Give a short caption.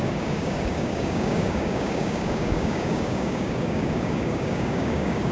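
Ocean surf breaking and washing up a beach.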